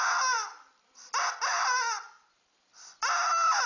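Rubber chicken squeaky toy squawking three times as it is squeezed, each loud squawk under a second long with a falling pitch.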